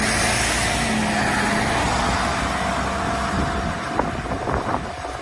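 Road traffic: cars passing on the street with steady tyre and engine noise, which eases off about four and a half seconds in. A few short clicks come at about the same time.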